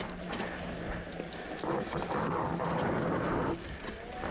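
Mountain bike riding down a dry dirt trail: tyres rolling and skidding over dirt and stones, with many small knocks and rattles from the bike. The rough rumbling noise swells in two louder stretches, about one and a half seconds in and near the end.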